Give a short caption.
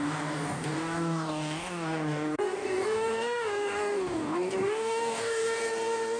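Rally cars (a Renault Clio and Hyundai Accents) driven hard up a twisting mountain road one after another, engines revving high through the bends with rising and falling revs and gear changes.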